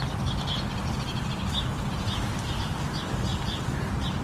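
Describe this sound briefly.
A small bird chirping, short high notes repeated irregularly, faint over a steady low background rumble.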